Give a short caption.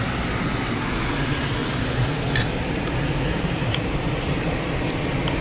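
Steady road and engine noise heard from inside a car driving slowly, with a few faint clicks scattered through it.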